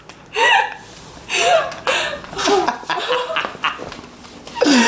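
People laughing in several bursts, some with high notes that rise and fall in pitch.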